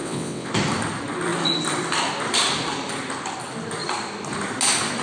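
Table tennis ball clicking off bats and the table: a handful of sharp, irregular hits, the loudest a little before the end, over a steady background hum in a large hall.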